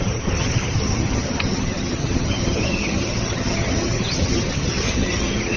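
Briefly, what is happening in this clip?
A steady, high-pitched insect chorus.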